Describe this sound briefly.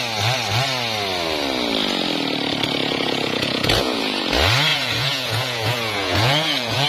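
Stihl MS660 two-stroke chainsaw revved up and held at high speed several times, falling back toward idle in between, while cutting into teak trunks.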